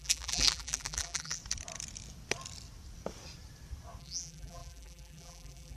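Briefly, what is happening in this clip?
Aerosol spray paint can being shaken.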